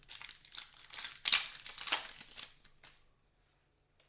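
Crinkling and rustling of a foil trading-card pack wrapper being torn open and handled, along with cards sliding against each other. The rustling peaks about one and a half seconds in and dies away before the end.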